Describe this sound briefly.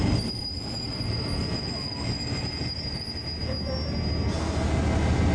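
Electric commuter trains running along a station platform.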